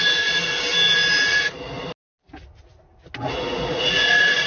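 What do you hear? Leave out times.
Band saw running with a steady whine while its blade cuts through a block of pine, the rasp of the cut riding over the motor.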